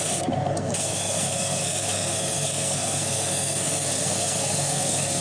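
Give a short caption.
Airbrush spraying paint onto small diecast model parts: a steady hiss of air over a low, steady hum.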